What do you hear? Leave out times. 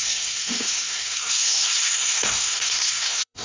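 Tapioca bonda batter balls deep-frying in hot oil.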